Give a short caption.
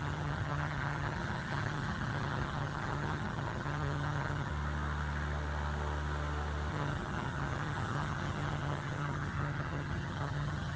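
Piston engine of a small single-engine plane idling steadily, a deep even drone.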